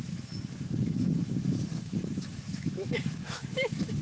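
Young male camels moving about: irregular footfalls and shuffling, with a short pitched sound near the end.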